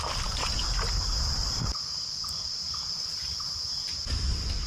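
Steady, high insect chirring, like crickets, over a soft wash of creek water, with a few light clicks. A low rumble underneath drops away about two seconds in.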